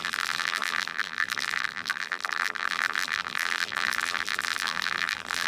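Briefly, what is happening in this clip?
Suzuki Swift 1600 N2 rally car heard from inside its stripped cabin at stage speed: the four-cylinder engine runs hard under loud road noise and a constant clatter of rattles and knocks from the bare shell.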